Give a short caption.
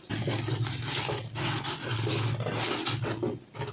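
Aluminium-foil packet crinkling and rustling as it is gripped with metal tongs and lifted out of glowing charcoal in a clay stove, with irregular scrapes and clinks of the tongs against the coals and the stove rim.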